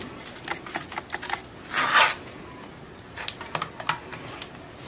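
A steel spoon scraping and pressing soft wood apple (bel) pulp through a stainless steel mesh strainer, with scattered light clicks and taps of the spoon on the mesh. There is a longer scrape about one and a half seconds in and a sharper tap near the end.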